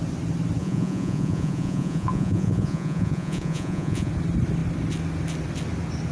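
Light taps of typing on a phone's touchscreen keyboard, several short clicks from about halfway in, over a steady low mechanical hum. There is a single short beep a little over two seconds in.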